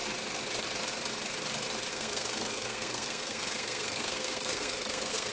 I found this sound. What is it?
Film on old projector
Recorded at the Cineteca in Madrid, Spain. Thank you!
cinema, cinematic, drama, film, movie, projector, technology